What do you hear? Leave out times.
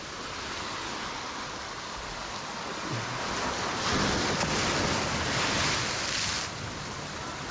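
Sea waves breaking and washing over the rocks of a breakwater.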